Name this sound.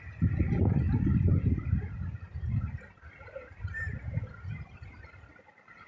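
wind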